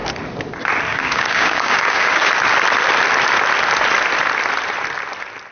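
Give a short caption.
Audience applauding in a theatre, a dense clatter of many hands clapping.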